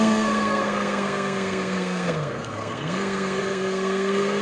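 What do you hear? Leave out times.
Yamaha FZ6 Fazer S2's inline-four engine running under load as the motorcycle climbs.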